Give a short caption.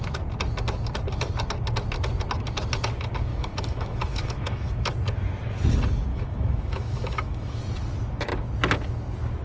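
Small clicks and taps of a screwdriver and plastic parts as a BMW 630i's air box is refitted and its screws tightened, over a steady low rumble.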